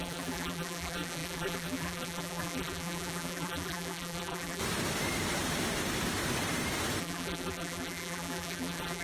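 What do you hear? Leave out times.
A forest waterfall and the shallow, rocky stream below it, running as a steady, even rush of water without a break.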